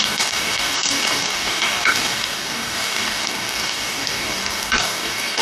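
Hot coconut oil sizzling steadily in a frying pan, with a few sharp knocks of a utensil against the pan.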